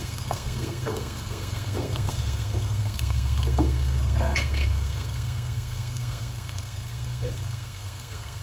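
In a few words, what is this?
frying onions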